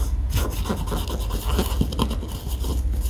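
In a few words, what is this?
tissue rubbing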